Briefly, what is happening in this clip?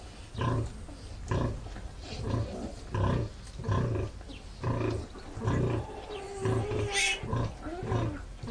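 Sow grunting in a steady rhythm of short, low grunts while her newborn litter suckles: the nursing grunts a sow makes to her piglets at the teat.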